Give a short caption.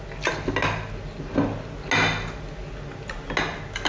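Scattered sharp clinks and clicks of ceramic dishes being touched and knocked while food is handled at the table, about nine in all.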